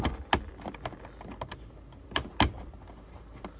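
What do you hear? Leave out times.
Sharp, irregular clicks and knocks of hard plastic as a plastic connector is pressed and fitted into a plastic kids' slide, a few louder knocks among many lighter taps.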